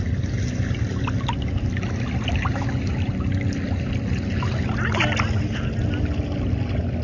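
Shallow water trickling and lapping over a steady low rumble, with faint scattered ticks and a short wavering cry about five seconds in.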